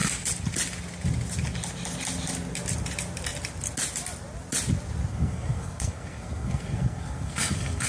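Skirmish-game guns firing in scattered sharp pops: a quick string of shots at the start, single shots in the middle, and more strings near the end.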